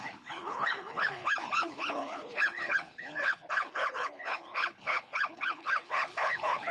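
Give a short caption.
Dogs fighting.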